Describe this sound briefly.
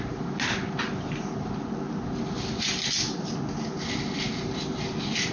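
Small knife cutting into a hand-held apple slice to trim out the seeds and core: a few sharp clicks and small crisp scraping cuts, over a faint steady hum.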